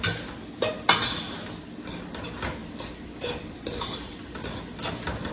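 Metal spoon scraping and clinking against a stainless steel pot while stirring cooked ground meat and sausage together, in irregular strokes.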